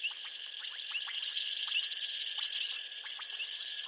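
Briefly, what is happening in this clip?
Night chorus of insects, a steady high shrill in several bands.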